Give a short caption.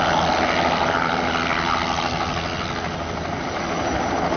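Crop-spraying helicopters hovering and setting down in formation: a steady engine hum under rotor noise that swells and fades as they move.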